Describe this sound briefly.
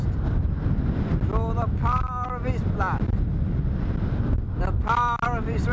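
Strong wind buffeting the microphone: a loud, continuous rumble under a man's voice speaking in short bursts.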